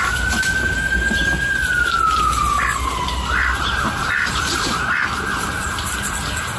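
An emergency-vehicle siren wailing, one long tone that rises a little, falls slowly about two seconds in, then holds steady. Short duck calls sound four times over it, about three to five seconds in.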